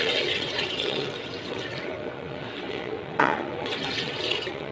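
Water pouring into a steel pressure cooker over beef pieces in yogurt and spice paste, a steady splashing fill that tapers off after the first couple of seconds. A brief knock about three and a half seconds in.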